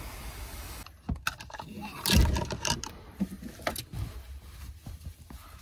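Close handling noise in a small car interior: clothing rustling and the camera being moved about, with a few light clicks and one sharp knock about two seconds in.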